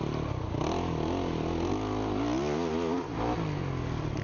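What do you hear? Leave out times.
Racing quad's engine heard up close from on board, revving up and down over and over as the rider accelerates and backs off around a motocross track.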